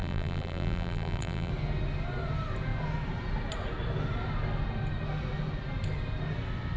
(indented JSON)
{
  "title": "Taipei Confucius Temple, Taiwan - In the square",
  "date": "2017-04-09 17:28:00",
  "description": "In the square, Traffic sound, sound of birds",
  "latitude": "25.07",
  "longitude": "121.52",
  "altitude": "7",
  "timezone": "Asia/Taipei"
}